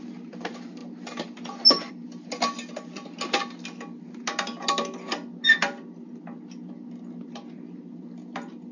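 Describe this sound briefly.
Metal clicks and clanks from a wheelchair's swing-away footrest being fitted back onto the chrome frame.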